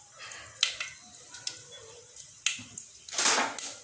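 Mustard seeds starting to crackle in hot oil in a stainless steel pan: scattered sharp pops, more of them near the end, the seeds just beginning to splutter.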